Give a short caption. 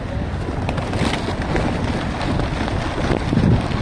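Wind noise on the microphone, with the wings of a dense flock of feral pigeons flapping close by and scattered light clicks.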